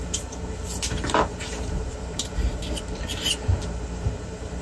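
A few light clicks and faint rubbing from a tube of dried-out thermal compound and the plastic BMS case being handled, as the grease is worked onto the FET heatsink; the sharpest click is about one and a half seconds in, over a low steady hum.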